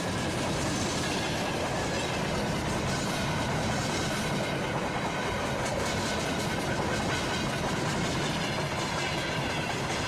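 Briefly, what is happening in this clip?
Freight train of covered hopper wagons rolling past close by: a steady loud rumble of wheels on rails, with a rhythmic clickety-clack over the rail joints and high steady metallic tones ringing over it.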